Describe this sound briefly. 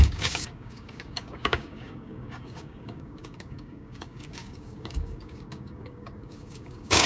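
Plastic food packaging rustling and crinkling as groceries are handled and unpacked from an insulated delivery bag.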